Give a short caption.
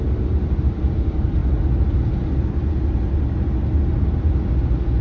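Steady low rumble of a moving car's road and engine noise.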